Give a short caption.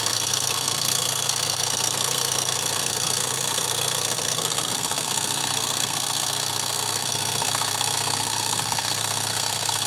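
Brand-new PM Research Peanut Rider model Stirling engine on its first run, its small mechanism clattering quickly.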